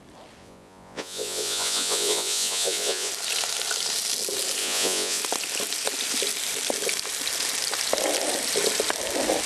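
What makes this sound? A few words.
frying potatoes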